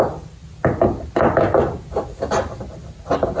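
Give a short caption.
The nozzle of a tube of 3M black weatherstrip adhesive scraping and rubbing along the fiberglass hood's seal channel as the glue is squeezed out, in irregular strokes with a few short pauses.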